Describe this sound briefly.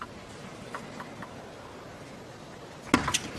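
Table tennis ball ticking off bats and table: a few faint taps.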